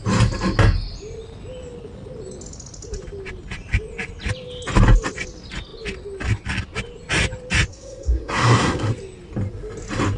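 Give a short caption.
Handling clicks and knocks as the metal tank of an old camping stove is masked with rag and tape.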